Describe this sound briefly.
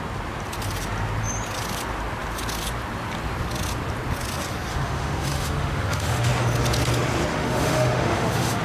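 Small kitchen knife cutting through a peeled onion held in the hand.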